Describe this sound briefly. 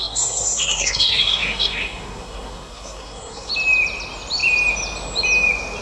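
Wild birds singing in woodland: several overlapping high-pitched songs, trills and chirps, with short pauses between phrases.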